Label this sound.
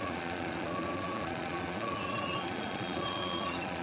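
level crossing alarm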